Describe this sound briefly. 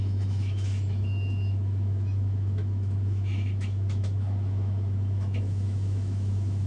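Tram running: a steady low hum throughout.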